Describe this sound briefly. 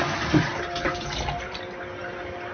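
Tap water from a push-button-operated solenoid valve gushing out of a copper spout into a plastic bucket.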